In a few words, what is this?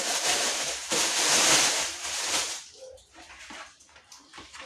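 plastic wrap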